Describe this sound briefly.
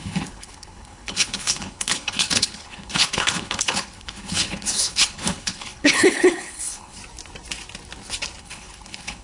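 Pomeranian scratching and gnawing at a painted wall baseboard: quick scraping bursts in irregular runs.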